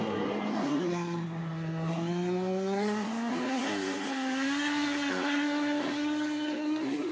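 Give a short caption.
Nissan 200SX S13 drift car with a swapped-in VR38DETT twin-turbo V6 revving up and down through long drifts, its pitch rising and falling again and again over the screech of sliding tyres.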